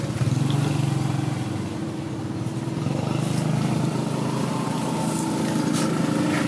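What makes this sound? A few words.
engine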